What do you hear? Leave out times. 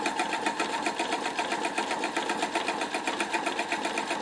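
Domestic sewing machine stitching at a steady speed with rapid, even needle strokes, sewing over the same seam to close the opening of an elastic casing.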